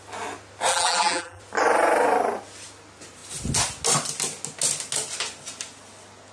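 Crow giving a low, rolling, rattling 'gorororo' call, a short one and then a longer one about a second long. It is followed by a rapid flurry of sharp clicks and knocks as the bird leaves its perch and lands on a table.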